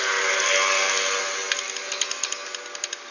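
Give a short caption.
Machete blade scraping along a bamboo rod, coming in runs of rapid dry clicks as the edge chatters over the cane, with a steady humming tone underneath.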